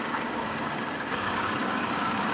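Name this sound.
outboard motor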